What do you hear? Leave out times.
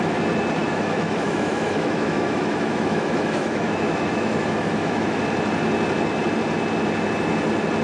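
Mahindra tractor's diesel engine running steadily under load, driving the hydraulics of a Titan BK215 three-point backhoe as it digs, with a steady high whine over the engine noise.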